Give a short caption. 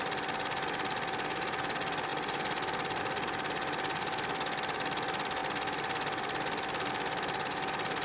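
Super 8 film projector running: a steady mechanical whirr with a constant hum tone, unchanging throughout.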